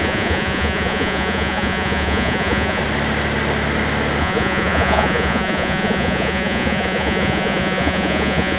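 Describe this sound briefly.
Cessna 152's four-cylinder Lycoming O-235 engine and propeller droning steadily, heard from inside the cabin with a haze of wind noise.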